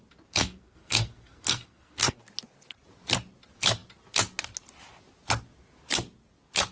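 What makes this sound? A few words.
slime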